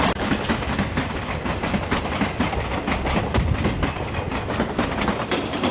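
Passenger train coaches rolling past over the rails, with the wheels clattering in a quick, uneven clickety-clack over a steady rumble.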